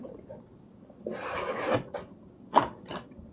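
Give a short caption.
Cardboard earphone box being handled and slid open: a few faint taps and clicks.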